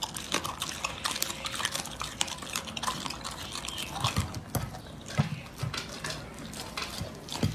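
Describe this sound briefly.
Dog chewing raw meat and bone: wet chewing with many quick, irregular crunches and clicks.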